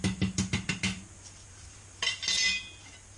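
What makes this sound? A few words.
shop vacuum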